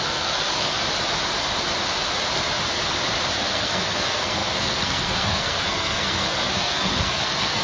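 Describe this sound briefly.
Heavy rain pouring down in strong wind, a steady rushing hiss with trees tossing in the gusts.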